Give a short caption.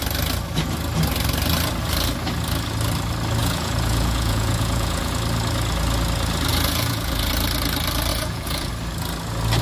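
Diesel engine of a JCB 3DX backhoe loader running steadily under working load while it loads murum.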